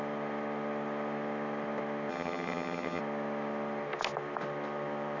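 Steady electrical hum made of several pitched tones, with a quick run of three sharp clicks about four seconds in and one more click near the end.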